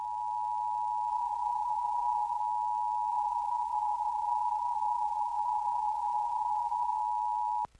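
Emergency Alert System attention signal: two steady tones near 853 and 960 Hz sounding together, held for about eight seconds and then cutting off suddenly. It marks the start of a required monthly test of the alert system.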